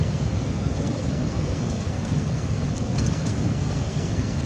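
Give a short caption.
Steady rushing background noise, strongest in the low range and unchanging throughout.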